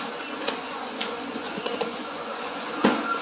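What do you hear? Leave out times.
Irregular clicks, taps and crinkles of a toy box and its plastic packaging being handled as pieces are pulled out.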